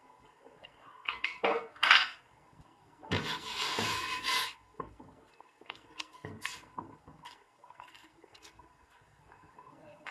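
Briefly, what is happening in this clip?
Metal ladle clinking and knocking against a stainless steel stockpot while stirring the blended spice paste into boiling terung asam soup. The knocks come irregularly.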